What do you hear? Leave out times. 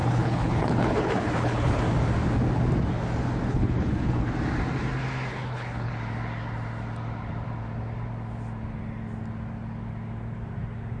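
BNSF freight train's diesel locomotive running.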